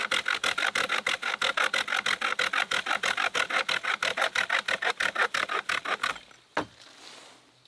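Stanley handsaw with an interchangeable blade cutting through a green hazel stem in fast back-and-forth strokes, about six strokes a second, cutting fairly well. The sawing stops about six seconds in, followed by a single sharp click.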